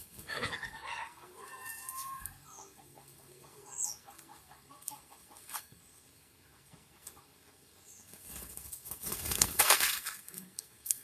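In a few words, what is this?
birds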